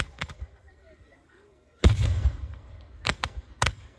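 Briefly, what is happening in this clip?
Fireworks going off.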